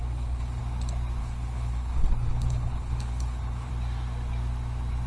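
Computer mouse buttons clicking a handful of times, several in quick pairs, over a steady low hum. A soft low thud comes about two seconds in.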